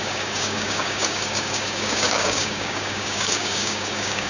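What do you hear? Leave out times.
A sheet of paper being folded and creased by hand on a desk.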